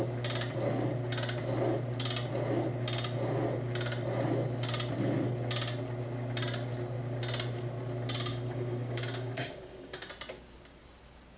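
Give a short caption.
Ammco 7-inch metal shaper running under power.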